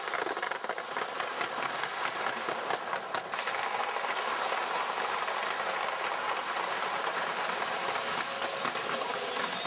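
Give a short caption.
Gauge 1 live-steam model steam locomotive running on its track, making a fast rattling beat of exhaust and wheel clatter over a steady steam hiss.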